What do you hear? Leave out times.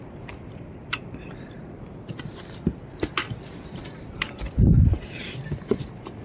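Hikers' footsteps scuffing and clicking on rock and dirt, irregular and uneven.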